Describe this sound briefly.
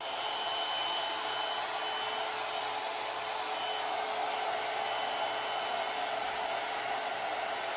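Plavogue one-step hot air brush (a hair-dryer brush) blowing hot air through wet hair: a steady, loud rush of air with a faint motor whine.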